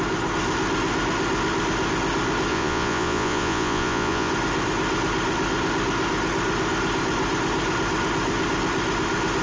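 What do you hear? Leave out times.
2013 Paccar MX-13 12.9-litre inline-six diesel engine idling steadily, with a constant thin high whine over the diesel note.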